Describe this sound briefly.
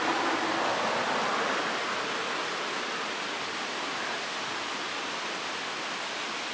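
Steady rush of river whitewater tumbling below a low dam.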